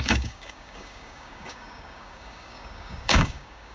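An Audi A4 Avant's tailgate being shut, a single heavy thump about three seconds in.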